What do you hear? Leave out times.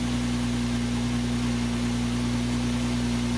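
2004 Infiniti FX35's 3.5-litre V6 running at a steady high idle, around 1,500 rpm where it should be about 900: the idle-too-high fault behind code P0507.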